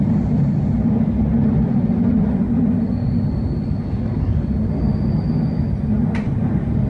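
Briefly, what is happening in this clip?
Sydney Trains S-set electric train running, heard from inside the carriage: a steady rumble of wheels on the rails, with a few clicks and a faint high whine at times.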